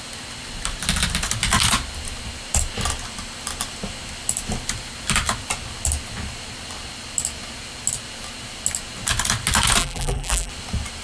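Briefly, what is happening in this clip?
Typing on a computer keyboard.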